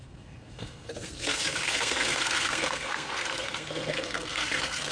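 Water poured from a tipped clay pot splashing and gushing into a metal basin of water, starting about one and a half seconds in.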